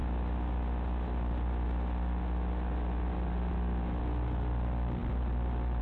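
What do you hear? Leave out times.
Electric motor and propeller of an FPV aircraft heard through its onboard camera microphone: a steady, many-toned buzz.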